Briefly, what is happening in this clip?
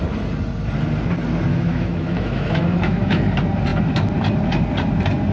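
Hitachi Zaxis 130 amphibious excavator's diesel engine running steadily as the machine crawls along on its pontoon tracks.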